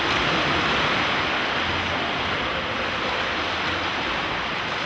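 Steady wash of splashing water in an indoor swimming pool.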